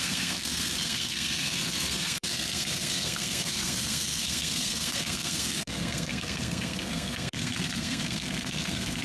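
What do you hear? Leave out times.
Bone-in meat pieces sizzling steadily in hot oil in a black wok, stirred with a wooden spatula that scrapes and taps against the pan now and then.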